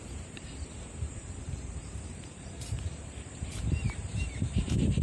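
Outdoor garden ambience: wind buffeting the microphone in low gusts, strongest about four to five seconds in, with a few faint bird chirps and a steady high insect-like drone.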